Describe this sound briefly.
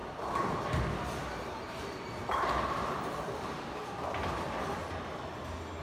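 Bowling alley lanes in play: bowling balls rolling with a low rumble and pins crashing several times.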